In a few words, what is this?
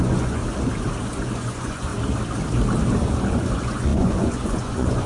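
thunderstorm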